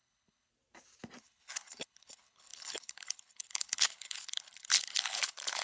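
A 2023 Topps Chrome hobby pack's foil wrapper being torn open and crinkled, beginning about half a second in and getting louder toward the end.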